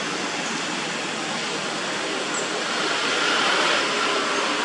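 Steady rushing background noise with no distinct events, a little louder about three seconds in.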